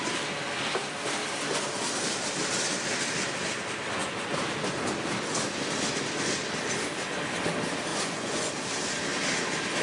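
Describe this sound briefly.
Freight cars of a long CN train rolling past close by: steel wheels running and clattering over the rails in a steady, unbroken stream, with thin high wheel squeal over it.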